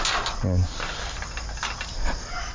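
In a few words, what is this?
gate latch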